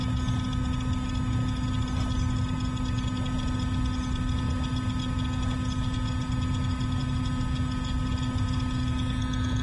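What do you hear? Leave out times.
Navac 4 CFM cordless vacuum pump running steadily with a constant hum, pulling an air-conditioning line set down to its final deep vacuum in the 400-micron range.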